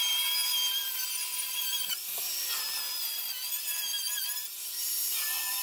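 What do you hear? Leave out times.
An angle grinder with a cutting disc cuts through the steel of a Classic Mini door frame, its whine wavering as the disc bites.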